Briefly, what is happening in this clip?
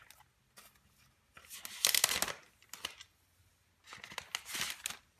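Protective wrap being peeled off a laptop, crinkling and tearing in several separate pulls.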